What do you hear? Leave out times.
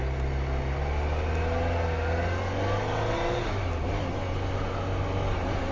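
BMW K1200RS's inline-four engine pulling away and accelerating.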